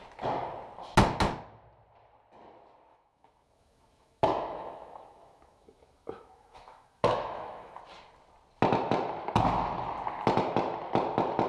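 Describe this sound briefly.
Rifle gunfire from inside a bare concrete room, each shot sharp and loud with an echoing tail.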